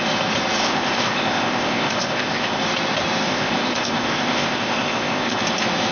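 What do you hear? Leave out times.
Clicking of a computer's mouse buttons and keys as the machine is operated: scattered sharp clicks, a few in quick pairs.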